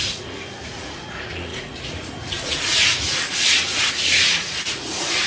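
Long-handled broom scrubbing a wet tiled floor: a run of scratchy bristle strokes, about one or two a second, mostly from about two seconds in.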